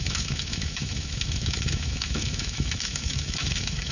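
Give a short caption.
Fire crackling and hissing over a low rumble, with a few sharp pops spread across it.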